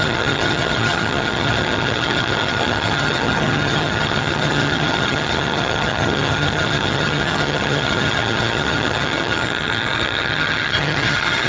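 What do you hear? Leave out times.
Metal lathe running, its spindle turning a steel shaft held between the chuck and the tailstock centre while the tool takes a turning cut. A steady high whine sits over the even machine noise.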